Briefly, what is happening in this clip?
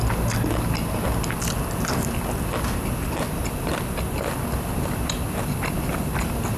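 A person chewing and biting food close to the microphone, with scattered crunches and clicks throughout, over a steady low background hum.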